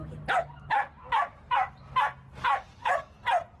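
A dog barking in an even run of about nine short, sharp barks, a little over two a second, starting about half a second in.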